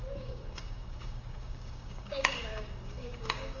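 A stapler pressed shut a few times, each press a sharp clack, the loudest about two and a half seconds in.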